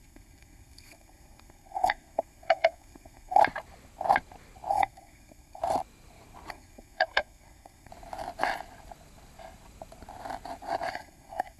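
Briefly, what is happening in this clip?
Knife chopping vegetables on a cutting board: irregular sharp taps and knocks, some in quick runs of several strokes, with soft rustling in between.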